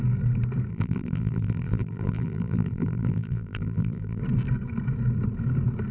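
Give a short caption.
Mountain bike ridden fast over a dirt trail, heard from a camera riding on the bike or rider: a steady low rumble of wind and tyres.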